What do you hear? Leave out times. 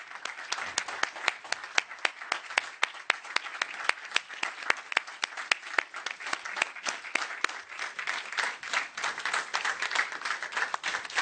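A roomful of people applauding: dense, sustained clapping with many separate hand claps, a standing ovation.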